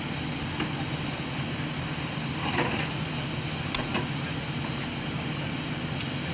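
Vehicle extrication: a steady engine drone runs under sharp metal clanks and cracks from the wrecked minivan's body as its door is pried free. The loudest crack comes about four seconds in.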